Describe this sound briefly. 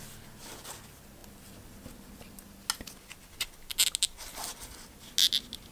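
Close handling sounds of a rubber cord-protector sleeve being worked onto a drill's power cord: scattered small clicks, rubbing and creaking.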